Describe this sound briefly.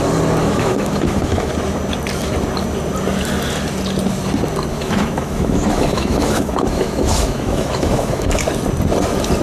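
Close-up eating sounds: chewing.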